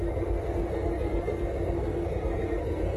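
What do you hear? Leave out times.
EMD 12-645E3C twelve-cylinder two-stroke diesel engine of an N class locomotive running steadily, heard close beside its engine-compartment doors: a rough low rumble with a steady hum on top, unchanging throughout.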